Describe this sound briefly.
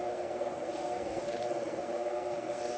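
Galaxy 4733 box fan running steadily on its low speed setting: a steady hum made of several held tones from the motor and spinning blades.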